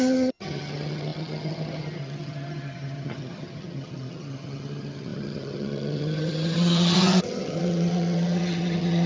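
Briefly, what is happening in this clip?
Sport motorcycle engines as the bikes pass one after another through a bend. The engine notes rise and fall as the riders rev and accelerate out of the turn, and the sound breaks off abruptly a few times between passes.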